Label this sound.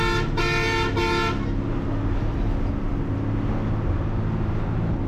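bus horn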